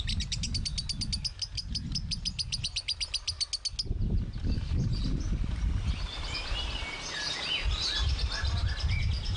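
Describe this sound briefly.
Lovebird chattering.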